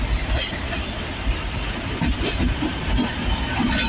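Indian Railways WAP-7 electric locomotive and its train rolling past close by, with a steady rumble and irregular knocks as the wheels cross rail joints and points.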